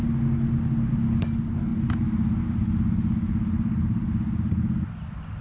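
A motor vehicle's engine running steadily as a low hum, stopping suddenly about four and a half seconds in, with three short sharp knocks over it.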